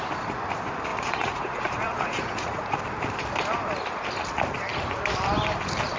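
Hoofbeats of a Tennessee Walking Horse on a dirt track as the mare is ridden at a gait, with a few sharper hoof strikes standing out.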